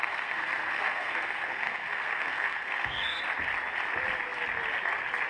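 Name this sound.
crowd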